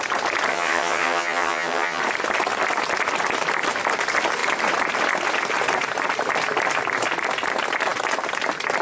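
Audience applauding: a dense, steady patter of many hands clapping, thinning out near the end.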